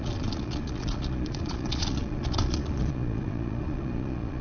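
Handling noise: a quick run of small plastic clicks and taps from fingers working a lavalier microphone and its clip, busy for about three seconds and then sparser, over a steady low hum.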